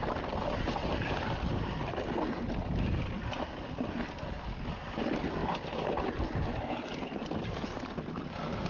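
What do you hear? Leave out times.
Electric mountain bike ridden over rough dirt singletrack: wind noise on the microphone, tyres on dirt, and frequent knocks and rattles from the bike over bumps.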